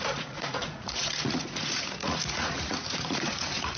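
Clear plastic storage tubs and small makeup-kit items being handled and shifted about in an aluminium train case: irregular light clicks, knocks and rustling.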